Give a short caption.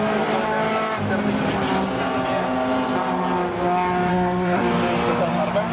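Several rallycross cars' engines racing at high revs, heard together.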